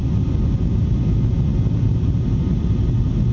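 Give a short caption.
Airliner cabin noise: a steady low rumble of jet engines and airflow heard from a seat beside the wing, with a faint high whine that comes and goes.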